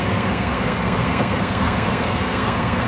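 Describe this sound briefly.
A meat stew simmering in a wide pan, a steady bubbling hiss, while a wooden spatula stirs through it.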